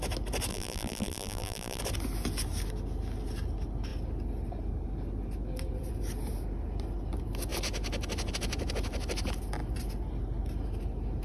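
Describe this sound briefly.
A penny scratching the coating off a scratch-off lottery ticket, in scraping spells that come and go.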